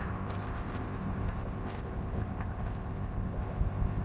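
A motor running steadily, a constant low hum and rumble with outdoor background noise.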